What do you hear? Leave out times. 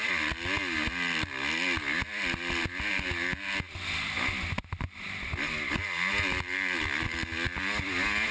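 Motocross bike engine ridden hard, revving up and falling back again and again as the rider works the throttle and gears.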